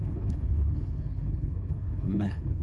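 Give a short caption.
Steady low rumble of a car's engine and road noise heard inside the cabin while driving.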